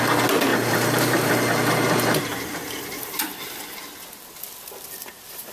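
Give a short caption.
Drill press motor running with a hole saw boring a pulley disc out of a plastic cutting-board sheet.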